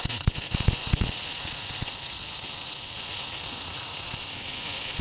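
NBC 288 MIG welder's arc on steel plate: a few sharp crackles and pops as the arc strikes, then a steady, even hissing buzz, the sign of a stable arc.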